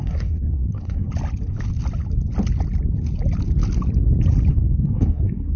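Small hooked fish splashing at the surface beside a kayak while held by the line, a run of irregular water splashes over a steady low rumble.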